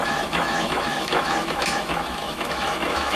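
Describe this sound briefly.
Drill press knee table being wound down its ballscrew by hand.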